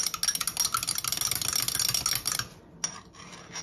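Metal teaspoon stirring briskly in a small glass jar, scraping and clinking rapidly against the glass as fibre reactive dye powder is dissolved in a little water. The stirring stops about two and a half seconds in, leaving a few light taps.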